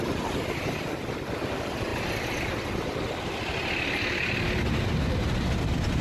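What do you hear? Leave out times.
Traffic noise heard from the back of a moving motorbike taxi: a continuous motorbike engine and road noise.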